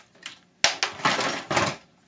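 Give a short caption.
Metal and plastic parts of a power washer clinking, knocking and rattling on a workbench as a piece is worked loose and pulled out.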